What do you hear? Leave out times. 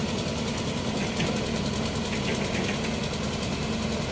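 Crane engine running steadily at a constant speed, a continuous even hum.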